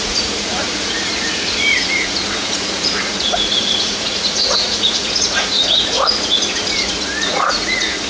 beautiful lake not so far from town. birds, frogs, wind...